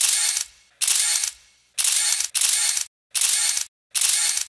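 Camera shutter sounds, six separate bursts of hiss about half a second long, each starting sharply and fading, with short silences between.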